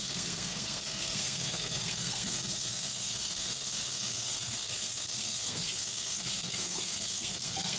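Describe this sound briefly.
Kitchen tap running steadily into a sink, the stream splashing over a gutted yellow croaker as its belly cavity is rinsed clean by hand.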